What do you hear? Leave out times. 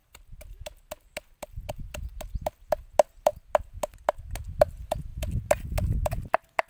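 Heavy cleaver chopping raw pork on a thick round wooden chopping block. It starts with a few single knocks.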